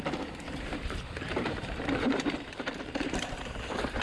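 Transition Spire mountain bike descending a dirt trail: steady rumble of tyres and wind on the microphone, with frequent sharp clicks and rattles from the bike as it goes over the rough ground.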